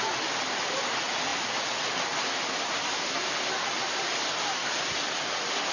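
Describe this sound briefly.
Heavy rain pouring down steadily, a dense even hiss of rain falling on the ground.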